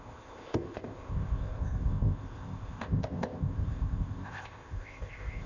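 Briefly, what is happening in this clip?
Scattered, irregular knocks of a small hammer tapping turned wooden spindles into holes around the rim of a wooden clock face. Under them runs a steady low rumble with a faint hum.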